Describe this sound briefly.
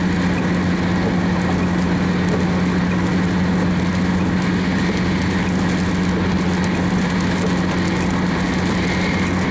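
Car cabin noise while driving on a wet highway: a steady low engine and road drone with the hiss of tyres on wet pavement.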